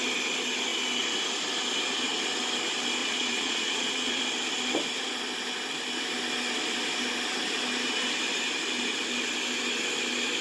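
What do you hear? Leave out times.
Countertop blender with a glass jug running steadily at full speed, blending a thick drink, with a couple of brief knocks along the way.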